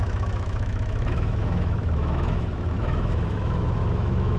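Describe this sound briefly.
Fiat Someca 500 tractor's diesel engine running steadily while ploughing.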